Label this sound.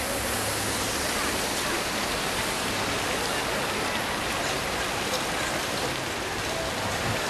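fountain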